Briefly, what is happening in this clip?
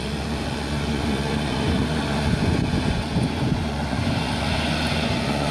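Komatsu crawler dozer's diesel engine running steadily under load while pushing ash and burnt debris.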